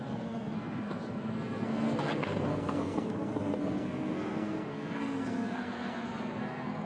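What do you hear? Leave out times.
A field of V6 enduro race cars running in a pack, many engines sounding at once and rising and falling in pitch as the drivers get on and off the throttle through the turns.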